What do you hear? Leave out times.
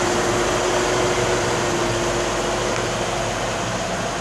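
A 1981 Jeep CJ7's engine, running on a freshly rebuilt and tuned Weber 32/36 carburetor, starts moving off and drives away.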